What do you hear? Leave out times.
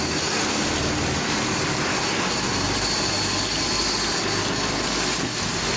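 A fishing boat's engine running under a steady rush of wind and water, with wind buffeting the microphone in low, uneven gusts.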